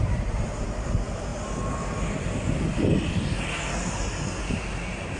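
Road traffic: a steady low engine rumble and road noise, with a vehicle passing close by and swelling louder about midway.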